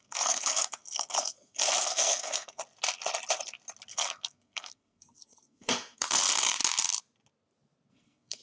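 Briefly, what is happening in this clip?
A hand rummaging through a wooden box of small charms (plastic word beads, dice, metal rings, a coin charm), which clatter and rattle against one another.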